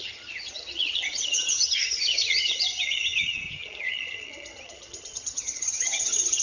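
Birds chirping and singing, many short repeated and sliding notes overlapping. About five and a half seconds in, a rapid high trill takes over and is the loudest part.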